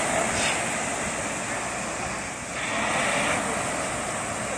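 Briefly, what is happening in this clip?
Several air-flywheel rowing machines being rowed together.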